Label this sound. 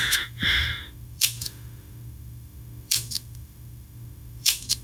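combination padlock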